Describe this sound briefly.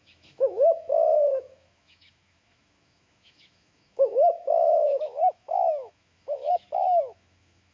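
Spotted doves cooing in phrases of repeated coos.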